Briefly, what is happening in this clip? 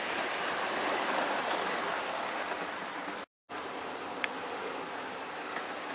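Model railway trains running on the track: a steady rattle of small wheels over rail joints.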